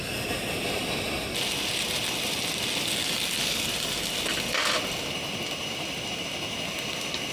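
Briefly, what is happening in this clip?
Wood fire crackling steadily.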